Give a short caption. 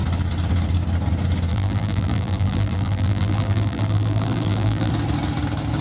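Willys coupe drag car's engine idling as it creeps along, a steady low rumble with no break.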